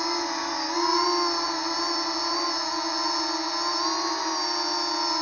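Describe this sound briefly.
Transtec Beetle micro FPV quadcopter's motors and propellers whining steadily in flight, the pitch swelling and dipping slightly with throttle.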